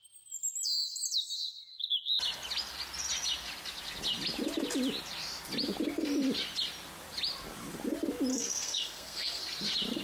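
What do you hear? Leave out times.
Eurasian collared doves cooing in short repeated phrases, with high bird chirps above them.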